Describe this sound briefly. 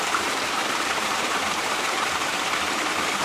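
Water pouring steadily from pipes into an eel farm tank, a continuous splashing rush.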